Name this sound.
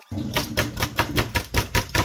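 knife chopping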